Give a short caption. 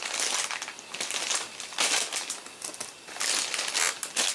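Plastic toy packaging being crinkled and handled in irregular crackling bursts.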